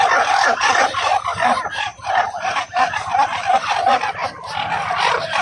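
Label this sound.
poultry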